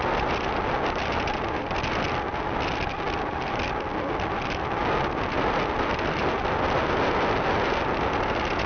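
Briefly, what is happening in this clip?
Loud, steady rush of wind and rolling noise on the microphone of a bicycle-mounted camera riding over asphalt.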